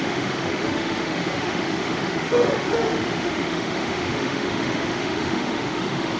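Steady rushing noise of kennel ventilation, with two short distant dog yelps about two and a half seconds in.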